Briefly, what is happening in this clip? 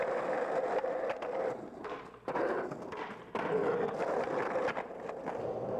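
Skateboard wheels rolling on asphalt and concrete, a steady roar.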